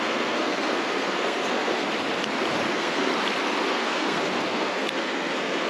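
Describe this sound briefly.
Mountain stream rushing steadily over rocks, a constant water noise with a few faint clicks.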